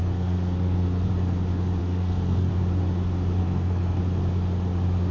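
Steady low electrical-sounding hum with an even background hiss, unchanging throughout.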